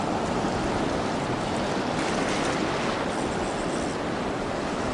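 Ocean surf breaking and washing up a sandy beach: a steady rushing of waves and foam.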